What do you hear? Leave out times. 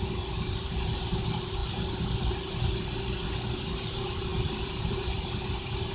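A steady mechanical hum with one constant mid-low tone running through it, unchanging for the whole stretch.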